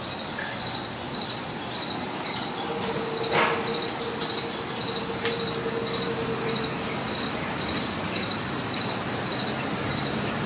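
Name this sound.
insects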